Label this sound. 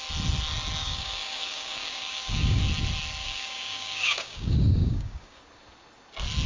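electric screwdriver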